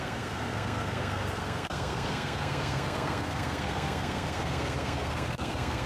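Street traffic noise: a steady hum of vehicle engines and tyres from passing cars and scooters.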